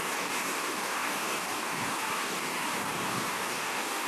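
Steady rush of fast water pouring through a river flume.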